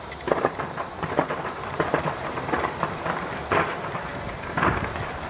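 Fireworks bursting in a rapid, irregular string of bangs and crackles, with the loudest bangs at the start and about three and a half and four and a half seconds in.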